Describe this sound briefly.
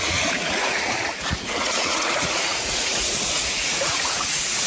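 Lake waves washing in over the shallows, a steady rushing with wind buffeting the microphone and a few short sharp knocks or splashes scattered through it.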